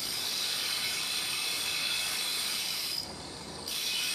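Abrasive cut-off wheel grinding a groove into a metal vise jaw: a high, hissing grind that runs about three seconds, breaks off, then comes back briefly near the end. Under it runs the quieter steady hiss of the spinning wheel.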